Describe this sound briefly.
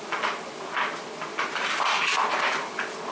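A ball knocking and rattling around inside a plastic cat track toy as a kitten bats it.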